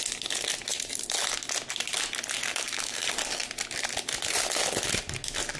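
Crinkling and rustling of a trading-card pack's plastic wrapper being handled, irregular throughout, with a louder stretch of crinkles about four and a half seconds in.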